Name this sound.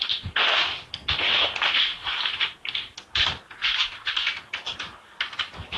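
macaque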